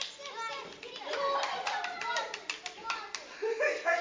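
Children's voices: chatter and calls from several kids at once, with a few short knocks.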